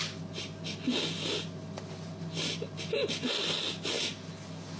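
A person's voice in a few short breathy bursts over a steady low hum.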